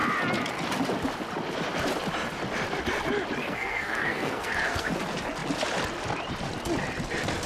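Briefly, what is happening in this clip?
Movie soundtrack of a shark attack.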